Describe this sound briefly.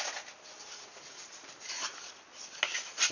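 Two homemade plywood wheels being picked up and handled.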